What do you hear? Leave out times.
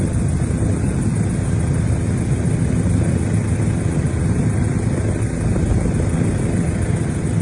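Steady, loud drone of an aircraft's engine heard from inside the aircraft, a dense low noise with faint steady tones that does not change.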